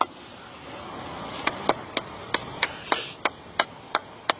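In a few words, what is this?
hand clapping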